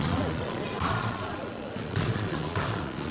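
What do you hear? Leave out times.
A basketball dribbled on a hardwood gym floor before a free throw.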